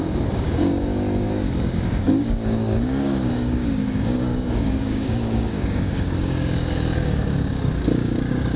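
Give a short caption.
Husqvarna FE 250 four-stroke single-cylinder enduro motorcycle ridden over rough gravel, its engine revving up and down repeatedly.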